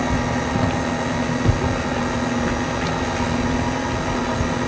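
Electric tilt-head stand mixer running steadily at low speed, its motor giving an even hum as the beater mixes a thick coconut cream filling in the steel bowl.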